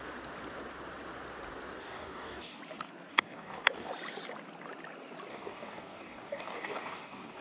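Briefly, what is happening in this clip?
River water rushing steadily.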